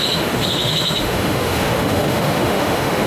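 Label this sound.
ocean surf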